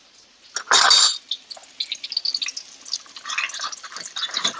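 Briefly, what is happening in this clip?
Tomato fritters frying in hot oil in a skillet.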